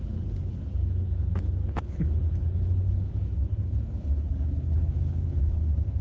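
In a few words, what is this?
car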